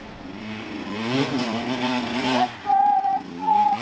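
Enduro dirt bike engine revving in surges as the bike, stuck on a steep, slippery woodland climb, is pushed and muscled upward, its pitch rising and falling.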